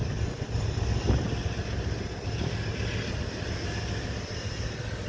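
Freight train tank cars rolling over a railway bridge: a steady low rumble of wheels on the rails.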